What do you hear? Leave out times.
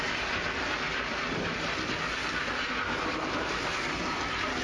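Water spraying from a dog-wash hose onto a dog's wet coat in a wash tub: a loud, steady rushing hiss.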